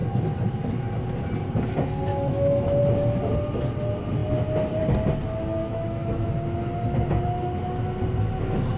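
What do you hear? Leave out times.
Inside a moving electric commuter train.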